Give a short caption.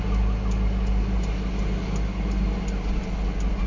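Vehicle engine and road rumble heard from inside the cab while driving slowly.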